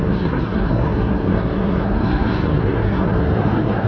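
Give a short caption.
Retired New York City subway train approaching through the tunnel into the station: a steady rumble of wheels on track that slowly grows louder.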